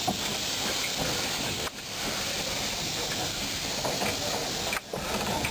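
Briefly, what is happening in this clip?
Narrow-gauge steam tank locomotive letting off a steady, loud hiss of escaping steam as it moves slowly past.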